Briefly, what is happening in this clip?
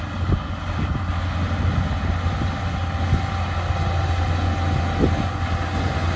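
Shantui DH17 C2 crawler bulldozer's diesel engine running steadily under load as it pushes soil, with rattling and clanking from the tracks and blade.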